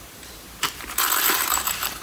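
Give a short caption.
Hands handling small plastic novelty cases: a string of short scrapes, clicks and rustles.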